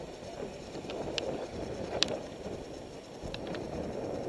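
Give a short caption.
Wind and road rumble on a helmet-mounted camera as its wearer rides off along the street, with a few sharp clicks.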